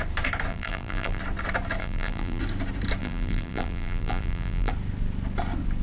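Wire grommet nut being screwed down by hand onto the cord, with a run of small irregular clicks and ticks, a few each second.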